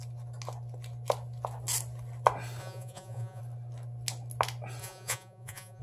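Irregular sharp cracks and snaps from the cracked front glass and heavy adhesive of a Samsung Galaxy S7 Edge as a tool is forced between the glass and the LCD. The glue resists and needs a lot of pressure. A steady low hum runs under it.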